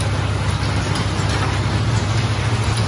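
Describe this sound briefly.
Automatic hair-clip assembly machine running: its vibratory bowl feeders give a steady low buzzing hum. Above the hum is a dense, even rattle with faint scattered clicks from parts and mechanisms.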